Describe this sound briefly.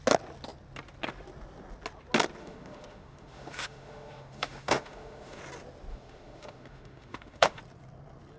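Skateboard on smooth concrete: a series of sharp wooden clacks as the board is popped and landed during a nollie backside 180 attempt.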